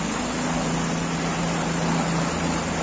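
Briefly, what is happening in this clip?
Outboard motor running steadily on an inflatable boat under way, mixed with the rush of water and wind.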